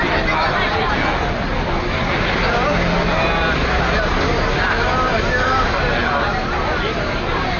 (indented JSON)
{
  "title": "萬大路, Taipei City - Roadside restaurant",
  "date": "2012-10-31 19:54:00",
  "latitude": "25.03",
  "longitude": "121.50",
  "altitude": "10",
  "timezone": "Asia/Taipei"
}